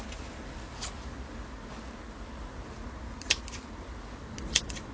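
Metal cooking tongs clicking sharply four or five times against dishes and the pot, over a steady low rumble.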